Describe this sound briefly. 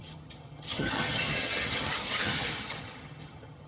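Steel concertina gate of a goods lift being slid open: a knock.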